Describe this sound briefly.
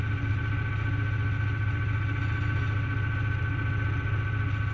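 Fiat 540 Special tractor's diesel engine running steadily under load while driving a Ferri flail mower mulching grass, a constant low drone with a steady higher whine from the spinning mower.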